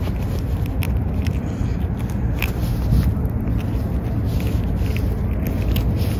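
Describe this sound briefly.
Small clicks and scrapes of fingers working a swallowed hook out of a just-caught mackerel, over a steady low rumble.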